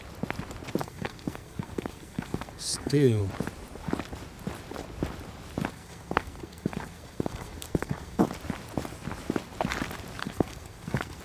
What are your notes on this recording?
special recording by Wojciech Kucharczyk for the project with Carsten Stabenow for Art Meetings Festival, Kiev, 2015. part 03/04. zoom H2.